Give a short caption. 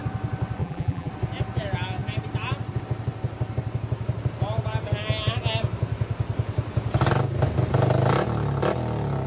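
Yamaha Exciter 135 single-cylinder four-stroke engine, bored to 62 mm and running an FCR 28 carburetor with an AHM exhaust, at a fast idle.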